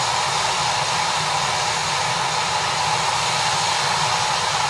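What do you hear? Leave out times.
Air ambulance helicopter's turbine engines and rotor running steadily and loud, with a thin high whine over the rush.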